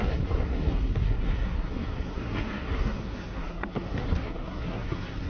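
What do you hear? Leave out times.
Wind buffeting the camera's microphone as skis run through tracked-up powder, with the hiss and scrape of snow under the skis. Scattered sharp clicks and knocks, a handful in all, come through the rumble.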